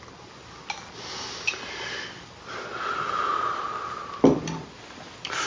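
A man breathing hard in sharp breaths through his nose and mouth, reacting to a spoonful of extra-hot horseradish. Two small clicks come about a second in, and a single thump about halfway through is the loudest sound.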